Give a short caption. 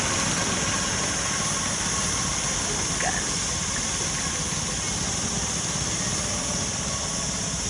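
Go-kart engines running out on the track, a steady drone.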